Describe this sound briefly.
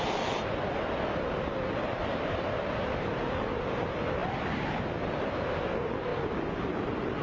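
Air rushing over a head-mounted camera's microphone during a BASE jump's flight, steady and full.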